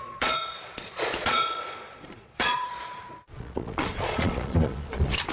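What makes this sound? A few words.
gunshots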